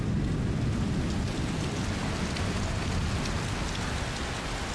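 Heavy rain pouring down in a thunderstorm, with a low thunder rumble underneath that slowly dies away.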